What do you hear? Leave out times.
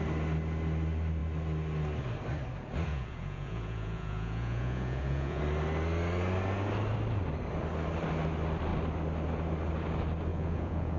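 Kawasaki Z1000SX inline-four engine running at low revs on the move, picked up by an SJ6 action camera's built-in microphone.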